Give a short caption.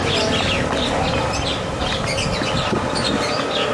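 Small birds chirping in many short, overlapping high calls, over a steady hum.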